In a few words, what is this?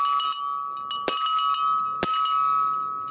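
steel target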